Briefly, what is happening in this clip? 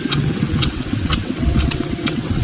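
Mouth sounds of a person eating roasted fish.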